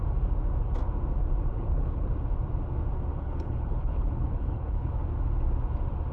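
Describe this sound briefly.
Steady road noise of a car at highway speed, heard from inside the cabin: tyre and engine rumble, heaviest at the low end, with a few faint ticks.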